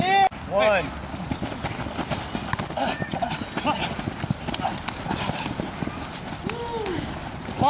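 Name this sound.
players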